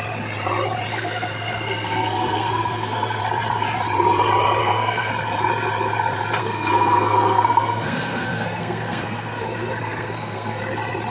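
JCB 3DX backhoe loader's diesel engine running steadily, growing louder with a whine twice, about four seconds in and again around seven seconds, as the front loader bucket lifts and tips a load of soil.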